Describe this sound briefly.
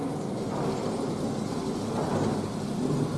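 Wuppertal Schwebebahn suspended monorail car moving slowly past at close range, its steel wheels rumbling along the overhead rail.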